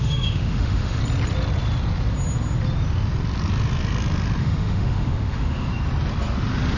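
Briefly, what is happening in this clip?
Busy street traffic: a steady low rumble of motorbike and car engines, with vehicles swelling past a few times.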